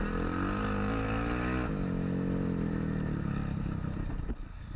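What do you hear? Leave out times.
Motocross bike engines revving hard and dropping back, the pitch climbing and falling through the gears over and over.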